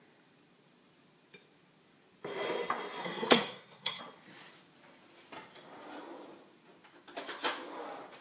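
A knife and china plates clinking and scraping while a slice of steamed sponge pudding is served out. After a quiet start, a burst of clatter comes about two seconds in, with the sharpest clink a second later, and more clinks near the end.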